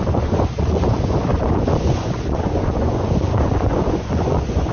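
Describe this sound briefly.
Wind buffeting the microphone in uneven gusts, with the wash of waves underneath.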